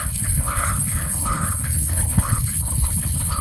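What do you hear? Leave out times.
Wild birds calling over a gusty low rumble of wind on the microphone.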